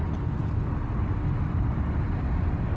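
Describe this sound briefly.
Steady low rumble of a 2013 Audi S4's supercharged 3.0-litre V6 idling close by.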